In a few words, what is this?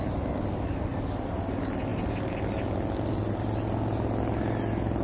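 vehicle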